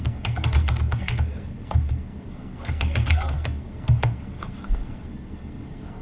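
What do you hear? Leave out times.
Typing on a computer keyboard.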